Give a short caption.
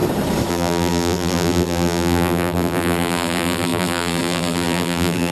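Racing go-kart's motor heard from the driver's seat at speed, its pitch rising and falling with the throttle through the corners.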